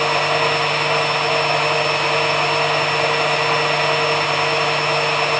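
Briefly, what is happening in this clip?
Front-loading washing machine running steadily: a constant hum with a few held tones over an even hiss, unchanging throughout.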